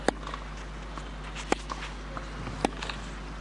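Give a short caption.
A tennis rally on clay.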